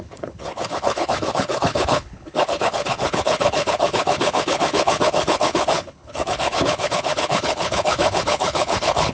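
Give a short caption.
Fresh coconut meat being grated by hand on a metal box grater.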